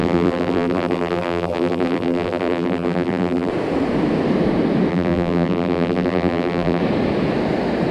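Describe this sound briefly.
Ocean surf breaking and washing up on a sandy beach: a steady rush that swells and eases.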